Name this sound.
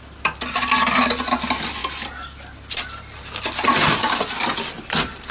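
trowel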